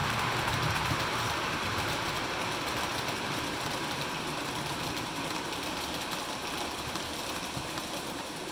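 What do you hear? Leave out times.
OO gauge model train running past: a rake of hopper wagons rolling along the track with a steady whirring rumble that slowly fades as it moves on.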